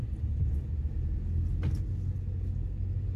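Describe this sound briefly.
Steady low rumble of a motor vehicle running, with a few short clicks and knocks.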